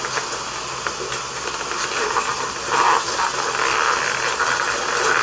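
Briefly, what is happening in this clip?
Steady hiss with scattered clicks and a few brief rustling swells.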